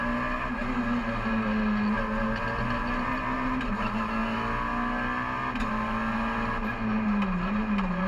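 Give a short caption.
Rally car engine heard from inside the cabin, revving up through the gears and dropping off again over and over as it is driven hard through the stage.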